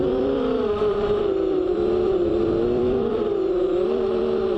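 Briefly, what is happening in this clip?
FPV quadcopter's electric motors and propellers whining, heard from the camera on board.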